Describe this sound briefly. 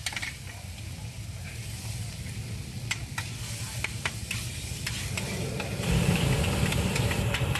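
Metal spatula clacking and scraping on a large flat wok as fried radish cake and bean sprouts sizzle, with sharp irregular clicks over the frying hiss.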